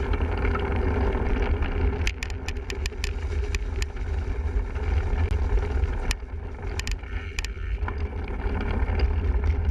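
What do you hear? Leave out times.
Riding noise from a single-speed cyclocross bike at race pace: a steady heavy low rumble of wind and ground on the microphone.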